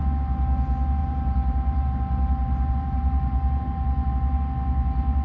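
Steady low machine hum with a faint steady whine above it; nothing else happens.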